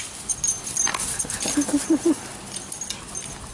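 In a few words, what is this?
dog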